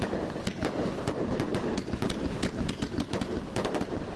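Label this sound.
fireworks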